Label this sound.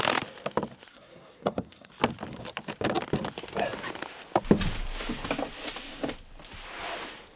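power station fan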